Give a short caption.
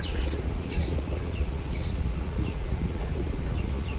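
Small birds chirping: scattered short chirps.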